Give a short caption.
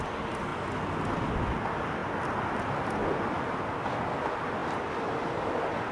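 Turbofan engines of an Embraer E170 regional jet on the landing rollout: a steady jet rush with a faint held tone. Gusts of wind buffet the microphone in low thumps.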